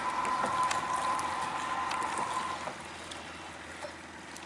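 River water lapping and trickling around a concrete bridge pier, with a steady high tone over it that stops about three seconds in.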